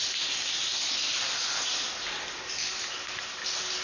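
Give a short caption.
Running water hissing, like a shower spraying, swelling and falling in level.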